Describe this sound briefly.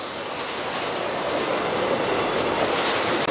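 Freight train passing close by.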